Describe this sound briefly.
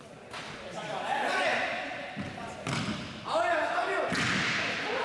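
Several players' voices calling out over one another while a small game ball is thrown and strikes the floor and walls with a few sharp thuds, all ringing in an echoing sports hall.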